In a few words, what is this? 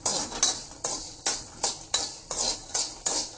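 ladle and pan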